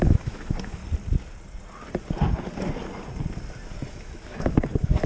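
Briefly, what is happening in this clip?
Oggi Cattura Pro mountain bike rattling and knocking over a rough dirt singletrack, heard from a camera mounted on the bike, with steady rumble underneath.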